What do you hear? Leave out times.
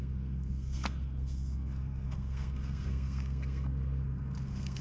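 Skid-steer loader engine running steadily, with scattered scrapes and knocks.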